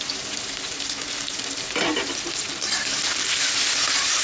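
Chopped onion sizzling in hot oil in a metal kadhai, stirred with a metal spatula that scrapes and ticks against the pan. There is one louder knock of the spatula about one and a half seconds in, and the stirring gets busier after it.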